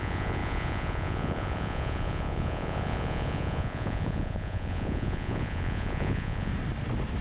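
Motorcycle being ridden along a highway: a steady, dense rumble of engine, tyres and wind on the microphone.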